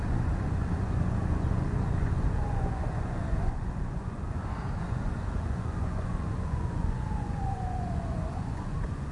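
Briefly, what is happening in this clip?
Emergency vehicle siren wailing faintly.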